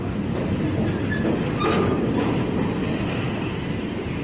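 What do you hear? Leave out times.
Empty centerbeam flatcars of a freight train rolling past, steel wheels rumbling and clicking over the rails.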